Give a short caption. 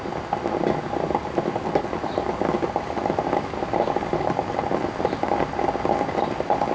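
Water crackling and popping as it starts to boil around a small mains transformer submerged in a jar, its shorted winding overheating under 240 volts.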